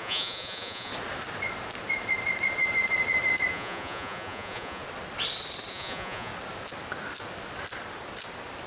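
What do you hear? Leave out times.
Birds calling.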